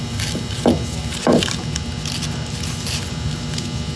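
Hands handling ribbon and greenery sprigs, with faint rustling and two soft thuds about a second in, half a second apart.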